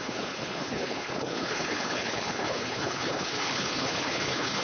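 Freight train passing close by: the steady rumble and rattle of double-stack container cars, growing louder as a mid-train diesel locomotive draws alongside, its engine's low drone coming in about three seconds in.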